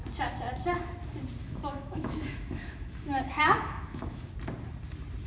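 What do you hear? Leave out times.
A voice calling the cha-cha counts aloud in short bursts, over light steps of hard-soled dance shoes on a wooden floor.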